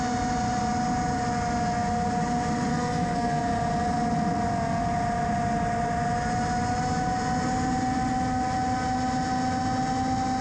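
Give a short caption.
A model aircraft's motor and propeller whine steadily at nearly constant pitch, heard through the onboard camera, with wind rumble on the microphone underneath.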